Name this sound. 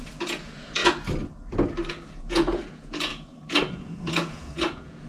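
hydraulic press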